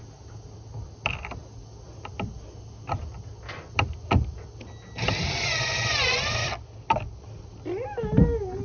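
Ridgid cordless impact driver running in one burst of about a second and a half, driving a screw through a PVC rod holder into a plastic milk crate; its pitch sags just before it stops as the screw seats. A few light clicks and knocks of the bit and parts being handled come before and after.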